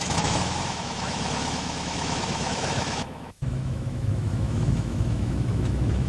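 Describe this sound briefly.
Car engines running, with voices in the background.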